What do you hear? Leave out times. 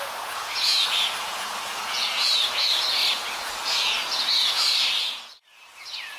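Small birds chirping and twittering in quick runs of short calls over a steady background hiss.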